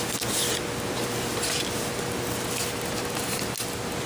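A few short, faint clicks and rustles of paper and plastic packaging being handled, the sharpest near the end, over a faint steady hum.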